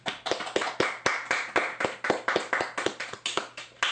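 A few people clapping by hand, separate claps at about five a second.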